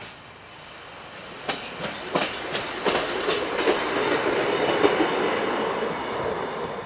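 Diesel railbus running past off to the side, its wheels clicking sharply over rail joints and points several times, the running noise swelling and then slowly fading as it moves away.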